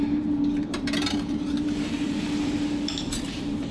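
Crockery and a metal ladle clinking at a canteen serving counter as soup is served into bowls and set on a tray. A few sharp clinks sound about a second in and again near the end, over a steady low hum.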